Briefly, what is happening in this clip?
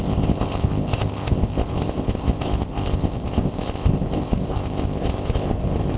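Steady rush of wind on the microphone and tyre roar from a track bike riding at speed on wooden velodrome boards.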